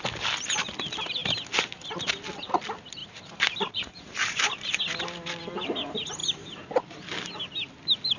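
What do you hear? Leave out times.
Young chickens peeping and clucking while they feed, with scattered sharp clicks.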